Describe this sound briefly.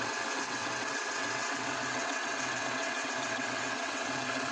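Meat grinder running with a steady, continuous mechanical whir while grinding chocolate bars.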